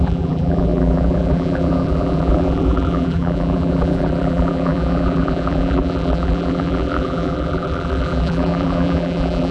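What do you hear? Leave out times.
Motorcycle engine running under way, its pitch slowly rising and falling as the speed changes.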